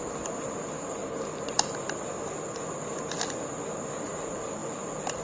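Steady background hiss with a faint, thin high whine, and a few faint light clicks and taps from a bagged paper card being handled against a glass jar of water.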